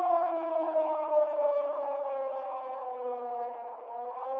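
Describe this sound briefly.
A siren wailing loudly.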